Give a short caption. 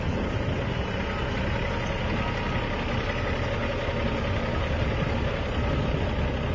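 Kenworth semi-tractor's diesel engine running steadily as the truck creeps forward and turns at walking pace.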